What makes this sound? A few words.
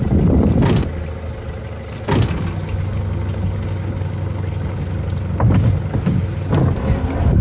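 boat engine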